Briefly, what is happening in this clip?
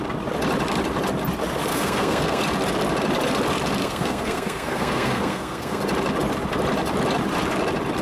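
Vehicle engine running steadily while the vehicle drives along a rutted dirt track, with rumble and buffeting throughout.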